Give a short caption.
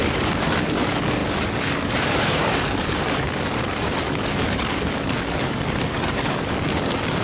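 Wind rushing over the microphone of a motorcycle ridden at speed, with the bike's engine running faintly underneath as a steady hum.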